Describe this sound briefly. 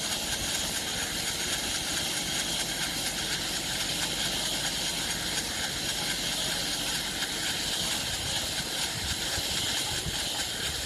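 Tractor engine running steadily, powering a Gallignani bale wrapper as it turns a round bale of grass and wraps it in plastic stretch film for silage, with a steady hiss over it.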